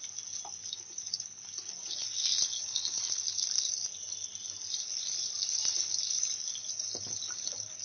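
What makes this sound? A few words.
frying chicken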